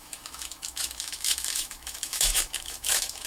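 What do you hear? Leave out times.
Foil trading-card packs being torn open and crinkled, and a stack of cards being handled and tapped square. The sound is faint: scattered rustles and sharp little clicks.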